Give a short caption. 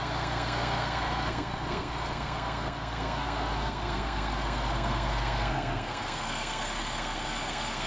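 The CAT 3126 turbo diesel of a 1998 GMC C7500 dump truck runs while driving the hydraulic hoist that raises the dump bed.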